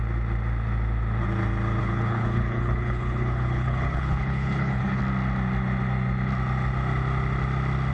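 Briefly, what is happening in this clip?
Ducati Multistrada's L-twin engine and exhaust running under way, heard from under the tail.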